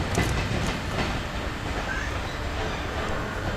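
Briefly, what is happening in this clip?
DB Cargo Class 66 diesel locomotive, with its two-stroke V12 engine, running with its train of coaches over pointwork.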